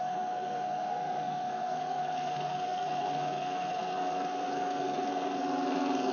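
Bridgeport EZ Trax milling machine spindle running steadily with a high whine as the end mill makes a light check pass around the top of an aluminium VW cylinder head's combustion chamber. A lower hum joins near the end.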